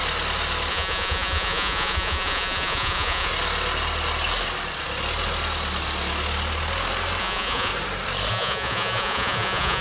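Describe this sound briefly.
T-40 tractor's air-cooled two-cylinder diesel running steadily, loud, just brought back to life after standing about four months.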